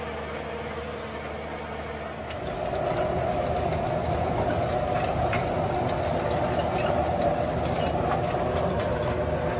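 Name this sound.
tractor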